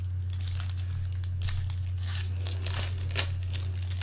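Trading-card pack wrapper crinkling and tearing as it is opened, in a run of quick crackles with one sharper crackle near the end. A steady low hum runs underneath.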